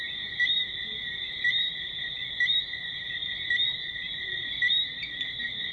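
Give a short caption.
Insects trilling in a steady, high-pitched chorus.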